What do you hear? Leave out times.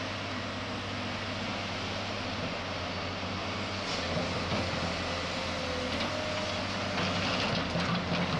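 Caterpillar 385C hydraulic excavator's diesel engine working steadily as it digs and loads dirt, with articulated dump trucks running alongside.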